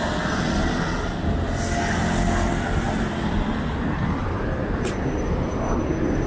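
City street traffic: a steady rumble of passing cars and buses, with one short sharp click about four and a half seconds in.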